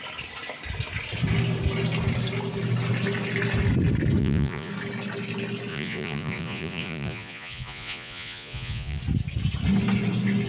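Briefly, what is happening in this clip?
Washing machine on its wash cycle.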